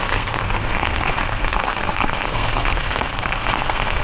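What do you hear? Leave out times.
Rain pattering on a surface: a steady, dense, irregular patter of drop hits.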